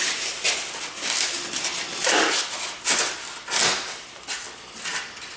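Floral foam being pressed and crammed down between potted orchids: irregular rustling and scraping of foam, pots and leaves, with two louder scrapes a little past two seconds and near four seconds in.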